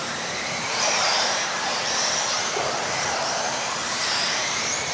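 Several electric 1:10 RC off-road buggies racing on a carpet track. Their motors whine high, each pitch rising and falling as the cars speed up and slow down, over a steady rushing noise.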